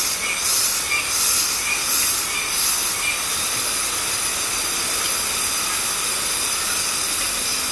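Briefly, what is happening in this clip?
Forest insects buzzing in a steady high chorus over an even hiss.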